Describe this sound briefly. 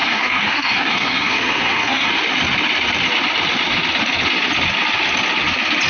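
Steady, fast rattling machinery noise on a construction site.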